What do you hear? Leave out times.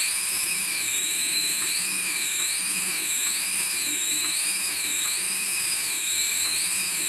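High-pitched whine of a toy RC helicopter's small electric rotor motors.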